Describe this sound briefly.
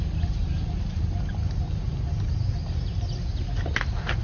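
Macaque chewing a mango.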